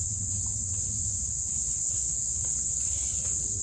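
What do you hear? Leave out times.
Steady, high-pitched chorus of insects, with a faint low rumble underneath.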